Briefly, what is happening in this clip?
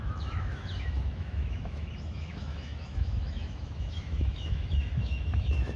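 Several birds chirping and calling.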